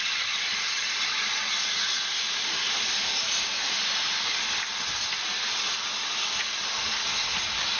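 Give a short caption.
BR Standard Class 9F 2-10-0 steam locomotive coming slowly into the platform, with a loud steady hiss of escaping steam.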